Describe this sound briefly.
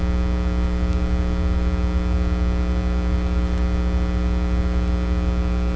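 Steady electrical mains hum with a buzzing ladder of overtones, carried on the recording with nothing else over it.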